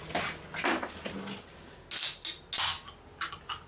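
Aluminium Coca-Cola can being handled, its tab being worked: a quick run of sharp clicks and snaps about two seconds in, then a few lighter clicks.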